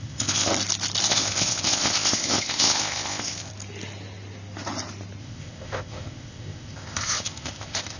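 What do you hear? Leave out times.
Clear plastic wrapping crinkling and rustling as it is pulled off a small ceramic idol by hand.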